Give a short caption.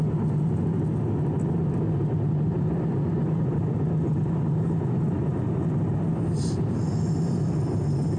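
Steady roar inside the cabin of an Airbus A350 airliner in cruise: engine and airflow noise, with a few faint clicks.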